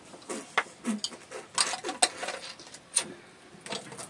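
Scattered light clicks and taps of small household items being handled: a small plastic bottle set down and a metal teapot moved at the fire.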